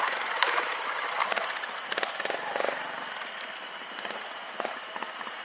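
A trials motorcycle engine revving in short bursts, with sharp pops and cracks, busiest in the first half and settling to lower running after the midpoint.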